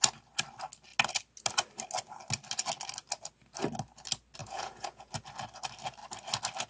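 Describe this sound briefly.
Fingertips tapping, clicking and rattling small hard-plastic toy cars.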